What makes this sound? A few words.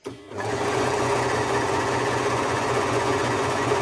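overlocker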